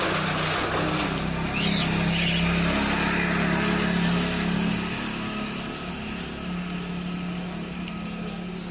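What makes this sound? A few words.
motorcycle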